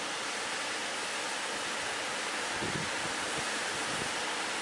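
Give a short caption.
Sea surf breaking and washing in close by: a steady rush of water, with a few brief low thumps.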